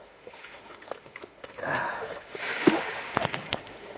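Close handling of a freshly caught barracuda and its treble-hooked hard lure: wet rustling and slapping, with a few sharp clicks in the second half.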